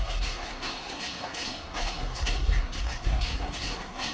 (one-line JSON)
{"title": "Boudhha, Kathmandu, Nepal - Metal-workers beating rhythmically with their hammers", "date": "2014-04-03 08:20:00", "description": "Recorded in the late morning on a sunny terrace, overlooking a street filled with metal-workers. They create intricate rhythmic patterns together.", "latitude": "27.72", "longitude": "85.36", "altitude": "1340", "timezone": "Asia/Kathmandu"}